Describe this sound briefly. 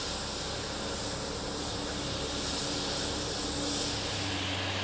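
Embraer E-190 airliner's turbofan engines running with a steady mix of noise and tones.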